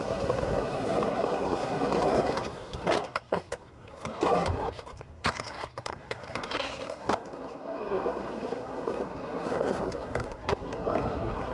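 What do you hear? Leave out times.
Skateboard wheels rolling on smooth concrete with a steady rumble, broken by sharp clacks of boards popping and landing. Trucks grind and scrape along a concrete ledge.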